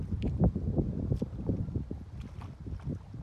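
A hoe blade sliding and pressing across wet mud on top of a rice-paddy levee to smooth it, giving a run of short wet squelches and scrapes, the loudest about half a second in. Wind rumbles on the microphone underneath.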